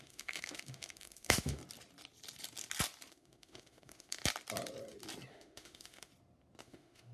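A foil trading-card pack wrapper being crinkled and torn open by hand, with sharp snaps about one and a half and four and a half seconds in. Near the end a low steady hum starts.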